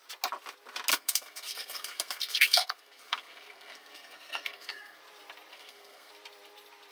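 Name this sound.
cordless drill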